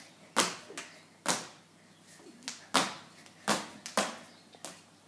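A thin plastic skipping rope slapping a tiled floor as a child jumps, together with her shoe landings: sharp, uneven strikes about once a second that peter out about four and a half seconds in.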